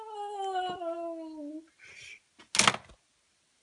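A long meow-like cry, falling slowly in pitch and ending about two seconds in, then a single knock near three seconds.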